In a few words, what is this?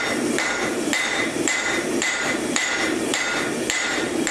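hammer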